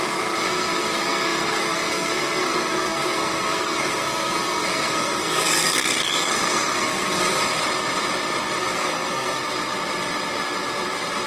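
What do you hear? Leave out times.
Honda Ruckus scooter engine droning at a steady cruise over wind and road noise.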